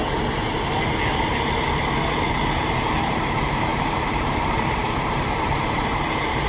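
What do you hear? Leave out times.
A large engine running steadily with a low hum.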